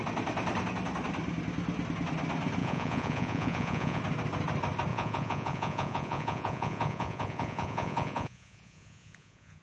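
Diesel engine running with a steady, rhythmic pulsing beat that grows stronger in the second half, then cuts off suddenly about eight seconds in.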